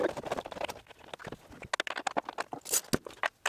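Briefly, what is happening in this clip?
Plastic zip-lock bag rustling and crinkling, with small metal bolts and tools clicking and scraping, as rudder hardware is handled and bagged. The sounds come in irregular clusters of clicks and rustles throughout.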